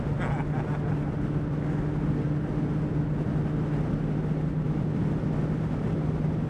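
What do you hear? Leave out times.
Cabin sound of a 2020 Dodge Charger Scat Pack's 392 HEMI V8 cruising at highway speed: a steady low engine drone over tyre and road rumble.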